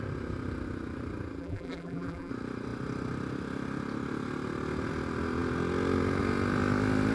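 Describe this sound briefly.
Bajaj Pulsar NS200 motorcycle engine under way.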